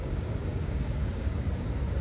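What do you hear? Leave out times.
Athirappally Falls rushing in heavy flow: a loud, steady, unbroken wash of falling water, heaviest in the low end.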